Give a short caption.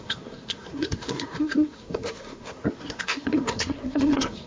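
Close-up eating sounds: chewing and crunching of crisp fried danggit (salted dried rabbitfish) and rice, with many small clicks and crackles as food is picked by hand from a foil-lined platter.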